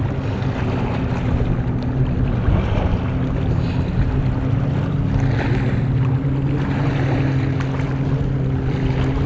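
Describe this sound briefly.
An engine running steadily, an even low hum with several steady tones, with some wind noise on the microphone.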